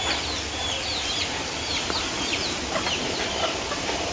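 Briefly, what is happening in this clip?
Birds chirping: many short, high calls in quick succession, over faint steady background noise.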